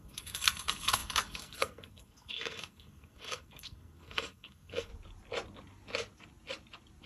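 Someone biting into and chewing a crisp stuffed green chilli kimchi: a cluster of loud crunches about half a second in, then steady chewing crunches, about one and a half a second.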